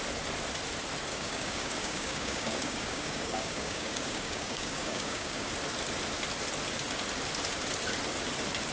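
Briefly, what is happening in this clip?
Heavy rain falling steadily: an even hiss with small drop impacts scattered through it.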